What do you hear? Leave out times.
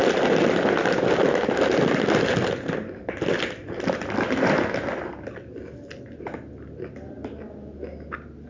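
Plastic snack bags crinkling loudly as they are handled and opened in two long stretches, with quieter spells of crunchy chips being bitten and chewed between and after them.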